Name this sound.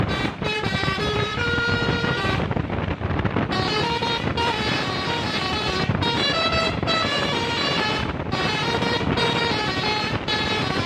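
bus horn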